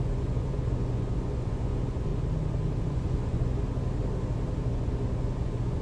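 Steady low rumble of a car, heard from inside the cabin, with no clear change.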